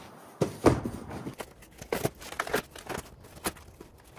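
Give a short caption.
A cardboard shipping box being torn open and pulled apart by hand: irregular crackling, rustling and tearing of cardboard, with scattered knocks as the new sheet-metal rocker panels are handled.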